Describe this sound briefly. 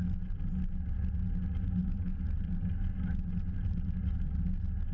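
Steady low rumble of wind and road noise on a camera moving with a bicycle, with a few constant faint hums above it.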